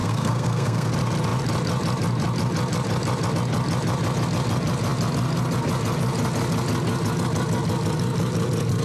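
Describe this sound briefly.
A Mazda RX-7 Group B's naturally aspirated 13B twin-rotor Wankel engine idling steadily at about 2,000 rpm, with a fast, even, choppy pulse.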